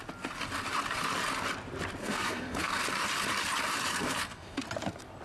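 Dry, coarse-particle fishing groundbait being rubbed by hand through a sieve mesh. It makes a gritty, hissing rustle that comes in strokes and is loudest in the middle.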